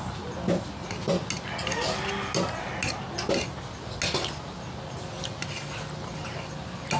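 Metal fork and spoon clinking and scraping against a plate while noodles are eaten. There are several sharp clinks in the first half and one more near the end.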